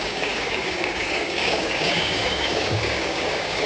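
Steady faint room noise of a large assembly hall: an even hiss with no distinct event.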